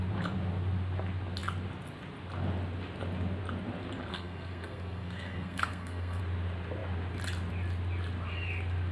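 Close-miked chewing of butter roti soaked in mutton curry gravy, with scattered short wet mouth clicks, over a steady low hum.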